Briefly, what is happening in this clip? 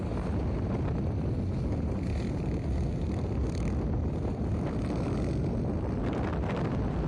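Wind buffeting the phone's microphone in a steady low rumble.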